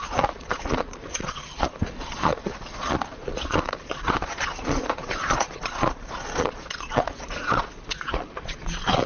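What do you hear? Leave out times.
Frost scraped from a chest freezer being bitten and chewed: dense, crisp, irregular crunching that goes on without a break.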